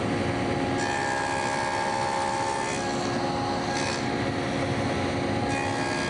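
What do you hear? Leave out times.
Table saw spinning a dado blade stack with a steady motor hum, cutting a tenon in a 5/8-inch board in successive passes.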